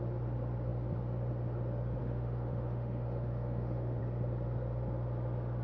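Aquarium equipment running: a steady low hum with a wash of bubbling water from an air-stone bubble curtain.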